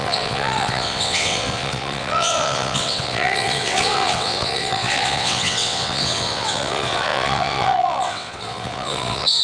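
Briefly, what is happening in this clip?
Basketball game sounds in a gym: continuous overlapping chatter and shouts from spectators and players, with a basketball bouncing on the hardwood floor and occasional short squeaks.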